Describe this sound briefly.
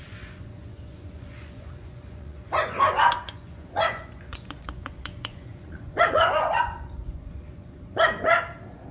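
Miniature Schnauzer puppy barking.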